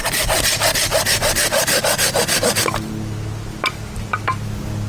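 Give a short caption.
A hand saw cutting through a wooden branch in fast, even back-and-forth strokes, in three bouts with short pauses between, as the branch is cut into firewood lengths.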